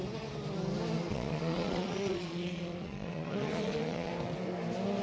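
Several autocross race cars' engines running hard on the track, their notes rising and falling as they rev and shift, with more than one car heard at once.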